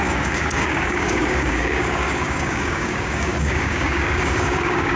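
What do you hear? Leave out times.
Street ambience: cars passing on the road, with indistinct voices from a crowd of people.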